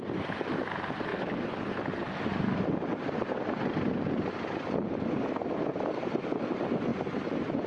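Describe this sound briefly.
AgustaWestland AW139 helicopter taking off and climbing away: its twin turbine engines and main rotor run at full power with a steady rush and a thin high whine.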